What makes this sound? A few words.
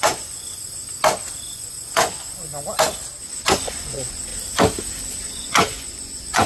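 wood chopping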